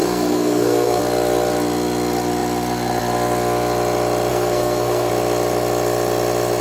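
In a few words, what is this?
coffee machine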